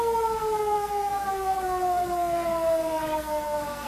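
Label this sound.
civil defense siren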